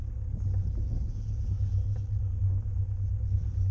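Steady low rumble aboard a pontoon boat under way while trolling, with no clear engine note above it.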